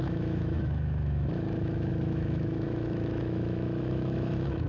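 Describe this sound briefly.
Yamaha Raptor 700R's single-cylinder four-stroke engine running under load during a trail ride.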